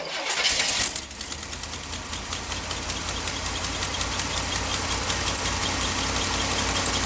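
Cold truck engine cranked and catching within about a second, after a few sharp clicks, then settling into a steady idle. The fast idle is typical of a cold engine. It runs on a freshly repaired spark plug wire.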